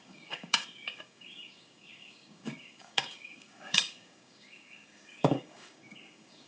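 Screwdriver and steel lawn mower rim clinking and knocking as a soaped tire bead is pried over the rim: several sharp metallic strikes, with short squeaks between them.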